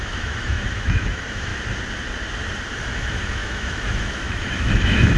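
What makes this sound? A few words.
wind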